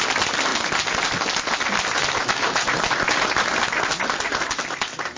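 A crowd applauding with many hands clapping, thinning out and fading near the end.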